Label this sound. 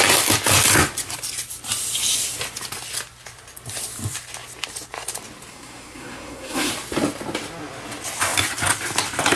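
cardboard box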